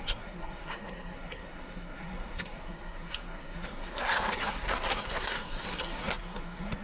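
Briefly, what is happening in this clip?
Eating sounds.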